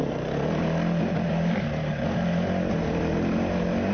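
Dirt bike engine running under way on a trail, recorded close up from the bike itself, holding fairly steady revs with small rises and falls.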